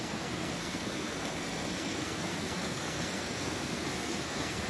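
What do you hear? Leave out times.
Steady rush of water from a waterfall and a stream tumbling over rocks.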